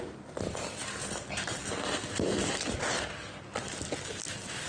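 Hand-moulded domes of dry packed yellow sand being gripped and squeezed, crunching and crumbling with irregular gritty crackles. The sharpest crack comes about two and a half seconds in.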